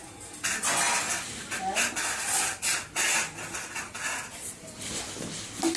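A small hard container being pushed and knocked across a tiled floor by a husky puppy, scraping and clattering with several sharp knocks.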